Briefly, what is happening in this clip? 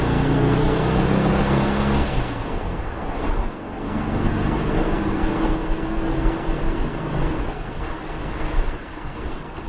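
1955 Porsche 356 Pre-A Speedster's air-cooled flat-four engine pulling the car along, heard from the open cockpit.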